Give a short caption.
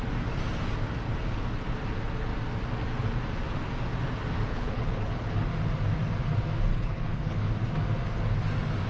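John Deere 6155R's six-cylinder diesel engine running steadily under load while pulling a plough, heard from inside the tractor cab.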